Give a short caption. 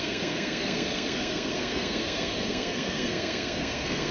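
Steady rushing of water pouring through the dam's gates into the river below, an even, unbroken roar.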